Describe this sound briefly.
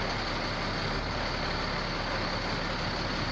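Caterpillar 3126 six-cylinder turbo diesel of a GMC C8500 dump truck idling steadily, with two brief instant dropouts.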